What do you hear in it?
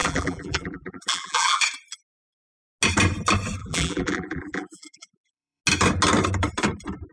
Sound effects > Objects / House appliances
porcelain-plates-stacking
Plates clicking as they’re stacked. Recorded with Zoom H6 and SGH-6 Shotgun mic capsule.
kitchen, plate, porcelain, sliding